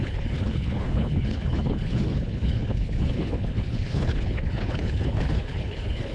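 Wind rushing over the camera microphone with the rumble of mountain-bike tyres on a dirt singletrack, and a few sharp knocks and rattles from the bike.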